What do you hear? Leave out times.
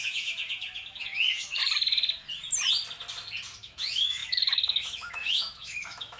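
Grey-cheeked bulbul (cucak jenggot) singing: a varied run of chattering calls broken by fast rattling trills.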